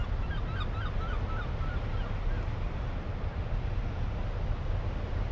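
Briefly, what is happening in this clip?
Beach ambience: a steady rush of wind and surf, heavy in the low end.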